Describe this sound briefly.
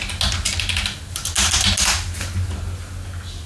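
Typing on a computer keyboard: irregular keystroke clicks.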